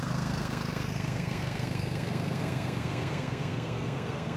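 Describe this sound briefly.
An engine running steadily at a constant speed, a low even hum.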